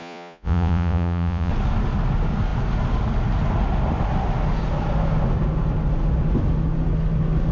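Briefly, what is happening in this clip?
Cars' engines running steadily side by side.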